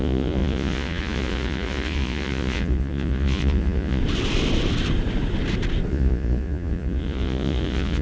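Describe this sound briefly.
Airflow buffeting the microphone of a pole-held camera in paraglider flight: a loud, steady rumbling wind noise.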